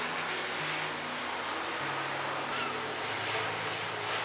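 Pet grooming dryer blowing air steadily through its hose onto a dog's coat: an even, rushing noise with a thin high whine from the motor.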